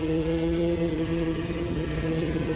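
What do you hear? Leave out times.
50cc Honda Dio two-stroke racing scooter engine at full throttle.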